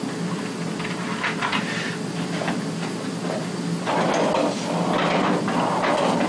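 Scattered clicks and rustling of things being handled close by, a few faint ones early and a louder cluster between about four and six and a half seconds in, over a steady low electrical hum.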